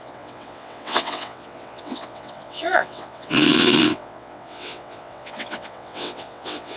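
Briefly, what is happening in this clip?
Small first aid kit being pushed and squeezed into a geocache jar, with scattered light knocks and rustles of handling.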